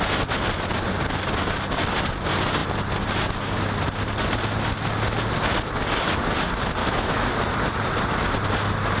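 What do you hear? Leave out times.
Honda Valkyrie F6C's flat-six engine running at cruise under loud, steady wind rush on the microphone.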